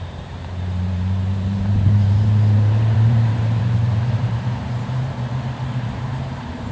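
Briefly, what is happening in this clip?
Low engine drone of a passing motor vehicle.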